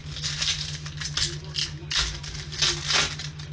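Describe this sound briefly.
Foil trading-card pack wrappers crinkling and tearing as they are opened by gloved hands, a rapid, irregular run of sharp crackles over a steady low hum.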